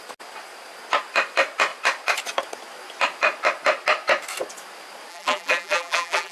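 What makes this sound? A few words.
scraping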